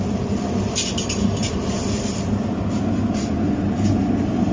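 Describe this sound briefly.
A metal spoon clinking against a ceramic soup bowl.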